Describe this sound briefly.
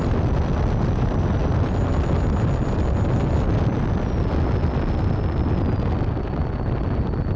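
Loud rush of airflow and motor noise heard from the onboard camera of a 3D-printed SR-71 radio-controlled model aircraft in flight.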